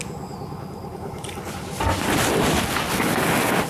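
A small inboard diesel boat engine running with a steady low hum, a sharp click right at the start. From about halfway, louder knocking and rustling of things being handled close to the microphone on the wooden boat.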